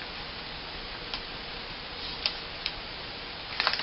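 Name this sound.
plastic packaging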